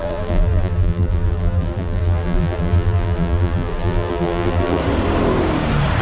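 Steady low rumble of riding an electric kickboard over wet paving stones, with some wind on the microphone. Near the end a motor scooter's engine comes up close alongside and grows louder.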